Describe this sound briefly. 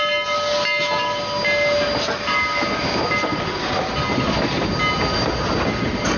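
Southern Railway 4501, a 2-8-0 steam locomotive, passing with a loud steam hiss and clicking of wheels on rail joints.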